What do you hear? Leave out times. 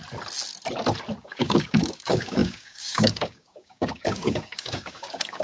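Water slapping and lapping against the hull of a small drifting fishing boat, in irregular short splashes with quiet gaps between them.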